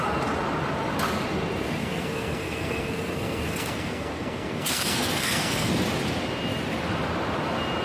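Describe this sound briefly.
Mosca KCR automatic pallet strapping machine and its powered roller conveyor running: a steady mechanical hum.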